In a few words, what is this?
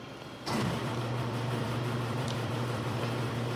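appliance motor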